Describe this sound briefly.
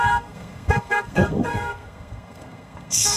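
Vehicle horn honked in a rhythmic run of short toots.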